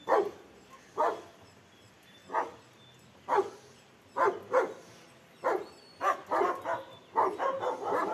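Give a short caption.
Dogs barking at a prowling leopard.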